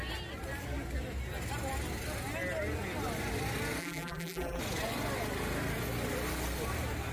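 Chatter of several people nearby over a steady low rumble of street traffic.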